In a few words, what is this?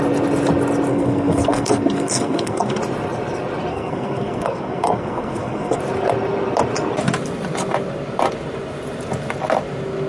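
hot glue gun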